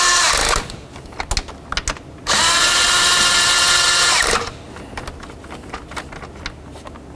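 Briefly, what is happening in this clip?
Cordless electric ratchet running intake manifold bolts down one after another.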